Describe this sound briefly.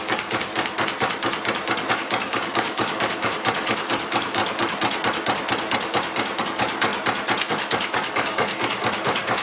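Reciprocating flanging machine (Erco-type forming and flanging machine) running.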